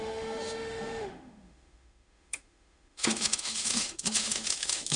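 A foil-lined baking tray scraping and rattling as it slides out along a Chefman toaster oven's wire rack, with a dense run of metallic clicks and foil crinkle in the last two seconds. Before it comes a short steady whine that rises in pitch as it starts and dies away about a second in, then a single click.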